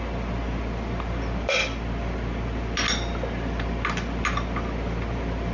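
Metal hand tools clinking and knocking on metal during work on a motorcycle carburetor's intake boot clamps: one sharp clank about one and a half seconds in, then a handful of lighter clinks, over a steady low hum.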